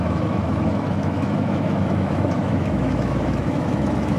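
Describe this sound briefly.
Gas golf cart's engine running steadily as the cart drives along a gravel path.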